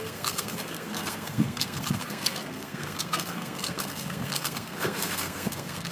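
Running footfalls on grass with the knocks and rustle of a phone camera being carried at a run.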